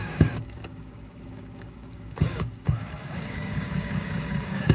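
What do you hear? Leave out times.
Cordless drill-driver running in about five short runs, driving small screws into the cord clamp on the vacuum's terminal block.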